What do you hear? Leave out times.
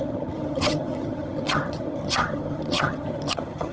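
Chef's knife chopping a firm yellow vegetable on a plastic cutting board: separate sharp knocks of the blade through the flesh onto the board. A few light strokes come first.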